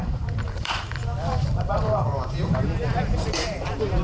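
Baseball bat cracking against a pitched ball in batting practice about a second in, then a second sharp crack near the end, over voices talking and low wind rumble on the microphone.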